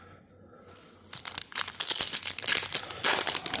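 Foil wrapper of a 2024 Topps Pro Debut trading-card pack being torn open and crinkled, a run of sharp crackles starting about a second in.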